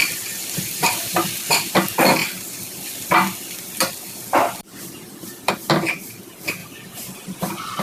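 Perforated steel ladle scraping and tapping against an aluminium pressure-cooker pan as soaked flattened rice (aval) is stirred through the fried tomato and onion, a soft irregular clicking every half second or so. A faint frying hiss runs underneath and cuts off suddenly about halfway through.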